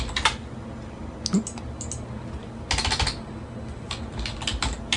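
Typing on a computer keyboard, mixed with mouse clicks: scattered single keystrokes, with a quick run of several about three seconds in.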